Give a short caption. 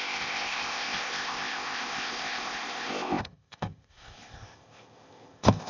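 Cordless drill with a T50 Torx bit, driving the rear seat-belt anchor bolt back in.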